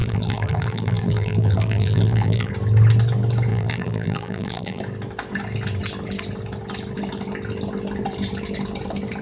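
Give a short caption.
Aquarium water bubbling and splashing from the filter pump and air lines in a goldfish tub, over a steady electric hum from the pumps.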